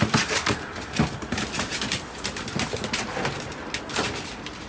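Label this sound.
electric motor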